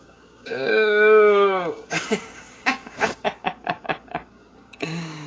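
A man's drawn-out vocal exclamation, then a run of short, breathy bursts of laughter, and another falling vocal sound near the end.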